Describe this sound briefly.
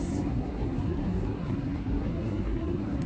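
Airbus A320-200 cabin noise on approach: the steady low rumble of the underwing jet engine and airflow heard from a window seat, with a faint steady hum.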